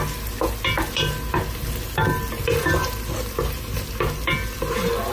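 Sliced onions and whole spices frying in hot oil in a large pot, stirred with a wooden spoon that knocks and scrapes against the pot in irregular taps, over a faint steady sizzle.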